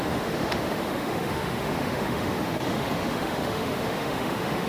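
Steady wind with surf breaking in the distance, the wind rumbling on the microphone.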